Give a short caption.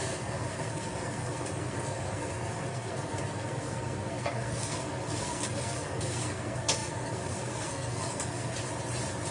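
Egg and chopped scallion frying in a pan, with a spatula stirring and now and then tapping the pan in a few sharp ticks, over a steady low hum.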